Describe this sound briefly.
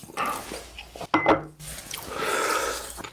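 Close-miked eating sounds: chewing and mouth clicks.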